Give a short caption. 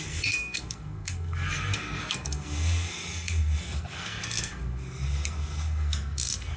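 Adjustable torque wrench ratcheting and clicking as rocker cover bolts are tightened to about 40 inch-pounds: a string of irregular sharp clicks over a low rumble.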